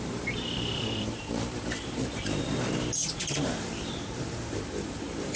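Hummingbirds at a nectar feeder giving short, sharp, high chips, a cluster about halfway through and another near the end, with a brief high whistle near the start. A low steady hum runs underneath.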